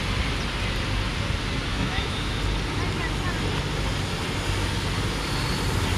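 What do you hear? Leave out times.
Traffic in the rain: a steady hiss of rain and tyres on wet pavement.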